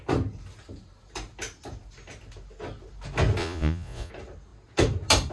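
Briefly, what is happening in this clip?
Hand nibbler biting through a VW Crafter's sheet-steel panel support brace, a sharp clack with each squeeze of the handles.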